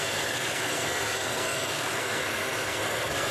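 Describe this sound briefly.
Samsung VW9000 bagless canister vacuum cleaner running loud, a steady motor whine over rushing air.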